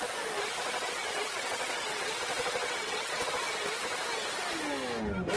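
Motorcycle engine revved and held at high revs through a loud exhaust, its pitch wavering slightly; near the end the revs drop away and then climb again.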